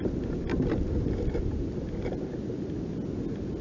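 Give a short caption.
Steady low rumble of wind buffeting the camera's microphone on a kayak at sea.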